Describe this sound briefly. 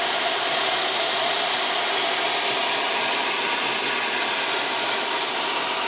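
Steady rush of airflow around a glider's canopy and through its cockpit air vent in flight, with a faint steady whistle in it.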